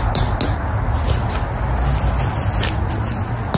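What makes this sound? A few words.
tent stake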